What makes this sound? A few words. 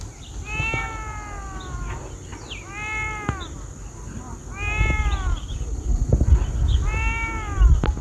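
cat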